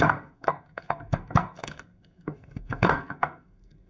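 A yellow plastic lid being fitted onto a glass jar of black olives in olive oil, and the jar handled and shaken to coat the olives. The result is a run of irregular plastic-on-glass knocks and clicks, two or three a second, that stops about three and a half seconds in.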